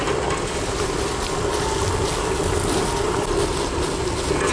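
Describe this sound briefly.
Breaded beef cutlets deep-frying in hot oil: a steady sizzle with faint scattered pops.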